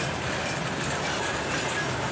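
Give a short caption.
Tank wagons of a freight train rolling past close by: a steady rumble of steel wheels on rail with a rhythmic clatter over the rail joints, and a faint brief wheel squeal now and then.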